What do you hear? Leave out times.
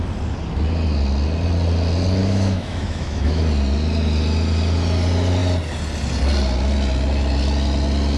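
Highway traffic going by: cars and pickups passing with engine and tyre noise.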